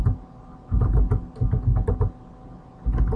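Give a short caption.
Computer keyboard typing: quick runs of keystrokes in several bursts with short pauses between them.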